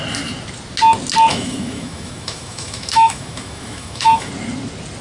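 Keypad beeps from a Nokia mobile phone as its buttons are pressed to move through the menus: four short, same-pitched beeps with key clicks, two close together about a second in, then one after about three seconds and one after four.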